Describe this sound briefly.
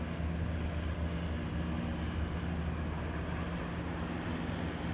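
Road traffic with a steady low engine hum.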